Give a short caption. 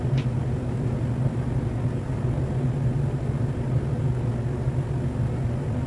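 Steady low hum and hiss of room background noise.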